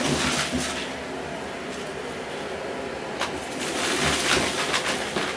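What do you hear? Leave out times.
Upright vacuum cleaner running steadily on carpet.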